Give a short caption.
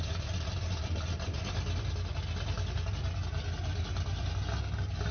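Engine of a huge lifted truck running with a deep, steady note as it drives slowly in.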